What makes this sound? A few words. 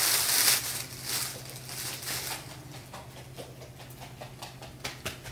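plastic bag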